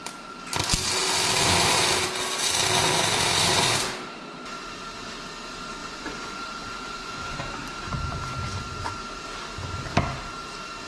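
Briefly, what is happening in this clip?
MIG welder tack-welding steel plate.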